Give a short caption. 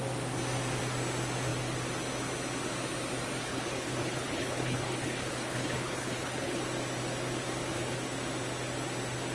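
Doosan Puma 2000SY CNC lathe running.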